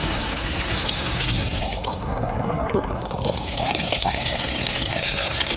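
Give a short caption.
Rain falling steadily, splashing into a plastic drum filled to the brim with rainwater, with a dense patter of drops.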